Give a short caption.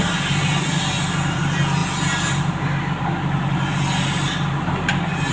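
JCB backhoe loader's diesel engine running steadily under load while the backhoe digs soil and swings it over a tipper truck. Brief hissing noises come and go over the engine now and then.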